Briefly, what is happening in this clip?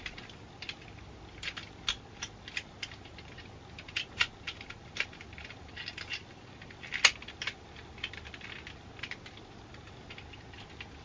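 Small toy cars clicking and clattering against each other as they are rummaged through in a box: scattered light, irregular clicks.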